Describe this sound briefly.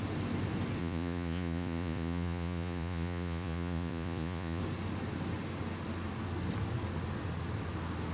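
Engine and road noise inside the cabin of a moving vehicle at highway speed.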